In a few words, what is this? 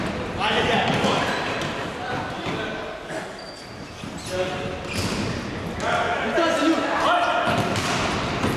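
futsal game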